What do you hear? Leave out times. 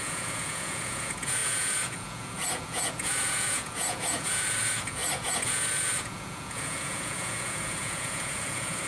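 Harmonic Drive SHA-series servo actuator (AC servo motor with strain wave gear) running under servo control.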